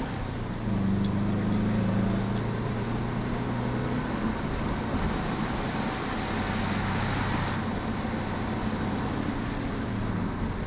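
Subaru Impreza WRX STi's turbocharged flat-four engine running under way, heard from inside the cabin over road and tyre noise. The steady engine note fades back about four seconds in, leaving mostly road noise.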